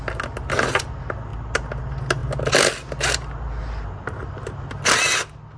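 Cordless impact driver run in short bursts, about three times, loosening the ignition coil hold-down bolts on a Toyota V6, with small clicks of the socket and tool between bursts; the last burst is the longest, about half a second.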